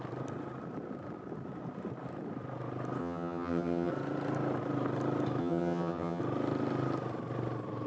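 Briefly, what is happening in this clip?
Motorbike engine running while under way, its pitch holding fairly steady and wavering slightly.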